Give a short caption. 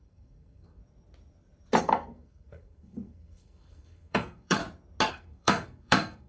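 Sharp metal knocks from hand tools working on the cast-iron crankcase and crankshaft of an International Harvester Type M engine being taken apart. There is one loud knock.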